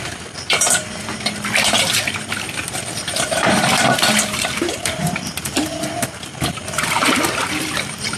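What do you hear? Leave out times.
Small fish and water being shaken out of a mesh fish trap into a stainless steel bowl: irregular clinks, taps and splashes on the metal.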